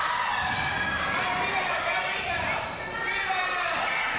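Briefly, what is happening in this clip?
A basketball being dribbled and bouncing on a gym's hardwood floor, with many players' and spectators' voices calling and shouting throughout.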